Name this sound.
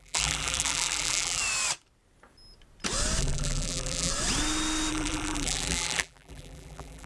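power drill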